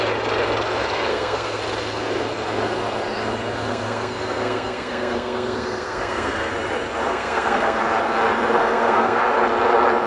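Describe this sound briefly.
Helicopter flying a display pass, a steady hum of rotor and turbine engine.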